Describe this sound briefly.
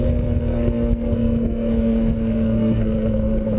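2004 VW R32's 3.2-litre VR6 engine through a non-resonated BlueFlame cat-back exhaust while driving. The engine note climbs under acceleration and drops abruptly at gear changes a few times.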